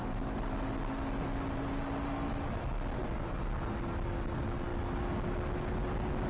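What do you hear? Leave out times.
Naturally aspirated Mitsubishi 4G63 four-cylinder engine pulling hard, heard loud from inside the Colt's cabin.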